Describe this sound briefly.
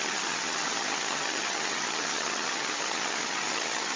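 Waterfall cascading down stepped, terrace-like rock ledges into a pool: a steady, unbroken rush of falling water.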